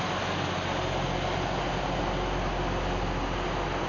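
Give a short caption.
Loram rail grinder train rolling past, its diesel engines giving a steady low hum under a loud, even rumble of wheels on rail.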